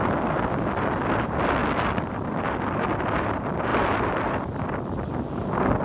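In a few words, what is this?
wind and water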